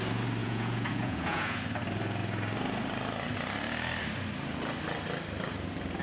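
Small quad ATV engine running steadily as the quad is ridden off.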